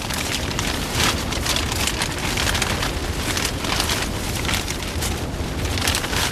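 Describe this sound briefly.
Thin plastic sheeting crinkling and rustling in irregular bursts as it is handled and pulled down over a person's head, with rain pattering on a plastic shelter.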